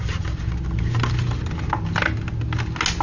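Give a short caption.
Stiff plastic packaging clicking and scraping as a mini heat press is worked out of its tight-fitting insert: a handful of sharp clicks.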